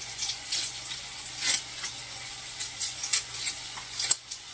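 Kitchen handling noises: short scraping, rustling strokes every half second or so, and one sharp click about four seconds in, over a steady low hum.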